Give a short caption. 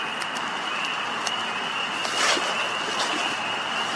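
Steady outdoor ambience.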